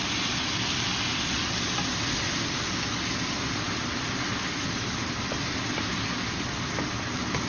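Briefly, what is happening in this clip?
Chopped tomatoes sizzling in a nonstick wok as a wooden spatula stirs, tapping and scraping the pan.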